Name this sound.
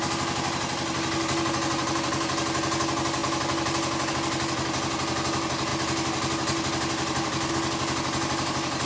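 diesel engine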